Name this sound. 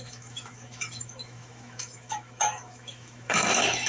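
faucet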